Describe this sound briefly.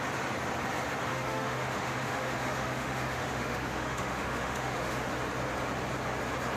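Garlic bulb breaking machine running steadily under load as bulbs are fed through it: a constant low motor hum under a loud, even rattling clatter.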